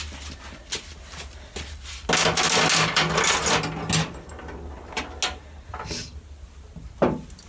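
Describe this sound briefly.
Small metal parts from a 2CV cylinder head, valve springs and washers, clicking and clinking as they are handled and set down on a workbench, a few with a short metallic ring.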